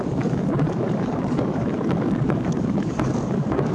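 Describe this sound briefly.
Aerial firework shells bursting in a string of booms and crackles. Heavy wind rumble fills the background because the microphone has no foam windscreen.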